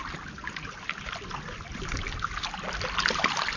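Lake water trickling and lapping at the shoreline, a soft, steady wash of small splashes, with a brief louder rush near the end.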